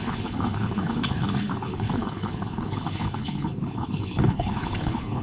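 A steady noisy background with a few small clicks, and one sharp knock a little past the middle.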